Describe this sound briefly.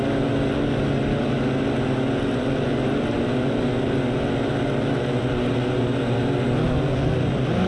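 A drone's electric motors and propellers whining, close up, as heard from a camera mounted on the drone.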